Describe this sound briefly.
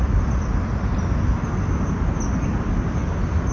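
Outdoor riverside ambience.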